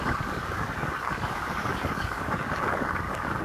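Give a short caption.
Steady engine and tyre noise of a moving car on a paved road.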